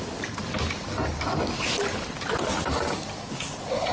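A hooked carp being played in close on a rod and fixed-spool reel: water splashing, with scattered short clicks and knocks throughout.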